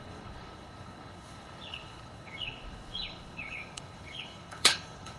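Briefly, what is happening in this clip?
A bird chirping in a quick run of short notes over faint outdoor background noise.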